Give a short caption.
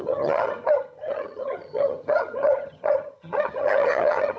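Several dogs barking over one another, a constant run of short barks with no let-up.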